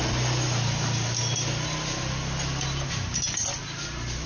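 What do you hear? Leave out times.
Metal hand tools clinking against a motorcycle engine's valve rocker gear while the valve clearance is set with a feeler gauge.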